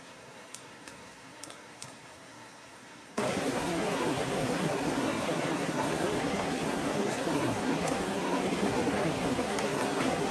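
A few faint sharp crackles from a campfire over a quiet background, then about three and a half seconds in an abrupt change to the steady rush of a shallow stream running over rocks.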